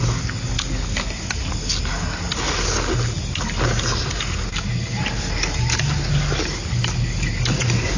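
Metal spoons clicking and scraping against plastic plates as several people eat, in scattered irregular ticks over a low hum.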